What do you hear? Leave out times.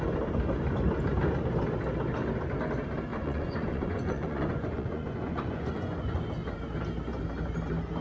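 Liebherr R936 crawler excavator running.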